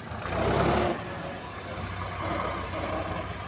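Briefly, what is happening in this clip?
HMT tractor's diesel engine running steadily as it drives a hitched trolley in reverse.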